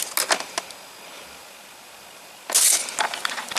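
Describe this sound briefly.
Scattered light clicks and rustles from handling a steel tape measure and a metal wall-mounting bracket against the plastic-wrapped indoor unit.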